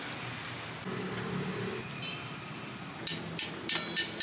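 Metal tongs clacking five times in quick succession, each click with a short metallic ring, over a steady background hum.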